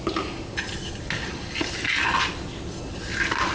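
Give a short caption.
A steel spoon clinking and scraping a few times against a plastic bowl of semolina batter, in short, scattered knocks. A faint steady hum runs underneath.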